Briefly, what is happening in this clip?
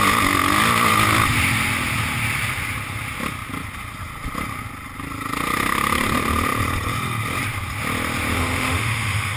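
Dirt bike engine revving in repeated surges as it is ridden, rising and falling in pitch.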